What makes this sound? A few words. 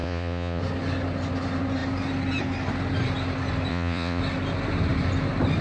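excavator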